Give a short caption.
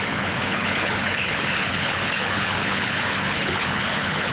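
High-reach demolition excavator's diesel engine running steadily under a loud, continuous hiss of dust-suppression water spray, with scattered small cracks as concrete is broken and falls.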